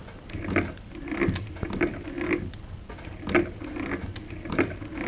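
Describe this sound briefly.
Singer 111W153 walking-foot sewing machine cycling slowly.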